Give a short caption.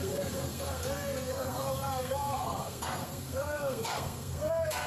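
Food sizzling on a teppanyaki hotplate.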